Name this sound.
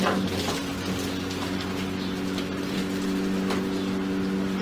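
bark rustling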